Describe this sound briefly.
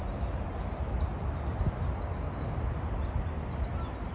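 Small songbirds chirping busily in the trees.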